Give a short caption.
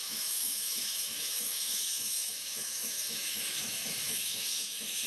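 Industrial saddle-tank steam locomotive pulling away with its cylinder drain cocks open, steam hissing loudly and steadily.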